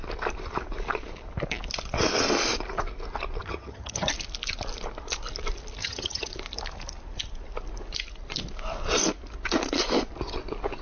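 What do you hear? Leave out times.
A person slurping up mouthfuls of noodles and chewing them, recorded close up: irregular wet chewing and biting sounds, with several longer slurps spread through.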